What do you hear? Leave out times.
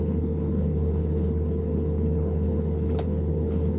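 Cabin noise inside an Airbus A320neo taxiing.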